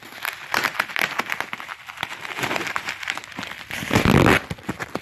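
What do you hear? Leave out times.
Plastic bubble wrap crinkling and rustling in irregular bursts as it is handled and peeled open, with sharper crackles.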